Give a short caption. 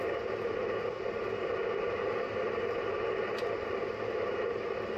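Yaesu FT-710 HF transceiver's speaker giving steady rough static on the 10-metre band, threaded with faint steady whining tones: interference spikes from a solar inverter running under load.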